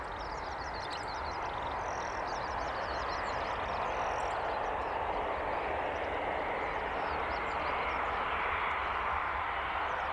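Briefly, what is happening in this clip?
Jet engines of a Boeing 787-8 airliner (Rolls-Royce Trent 1000 turbofans) during landing: a steady jet whine and rushing noise as it comes in over the runway and touches down on the wet surface.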